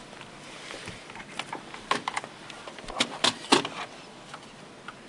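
Hard plastic clicking and snapping as an XO laptop's screen bezel is pried and worked loose by hand: a cluster of sharp clicks about one and a half to three and a half seconds in, the loudest near the end of it.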